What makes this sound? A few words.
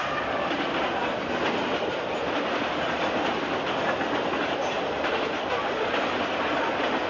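train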